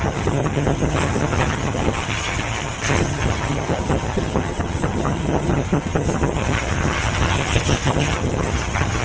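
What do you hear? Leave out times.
Pet grooming blower running steadily, its air stream blowing through a long-haired cat's coat, with irregular low buffeting of air on the microphone.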